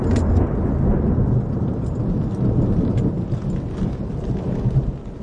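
Thunder rumbling on for several seconds over falling rain; the rumble comes in sharply at the start and stays loud throughout.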